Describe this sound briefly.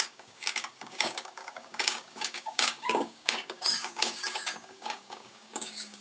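Microfiber cloth rubbing over ceramic canisters and the countertop, with quick irregular light clicks and knocks as the jars are handled and set down while dusting.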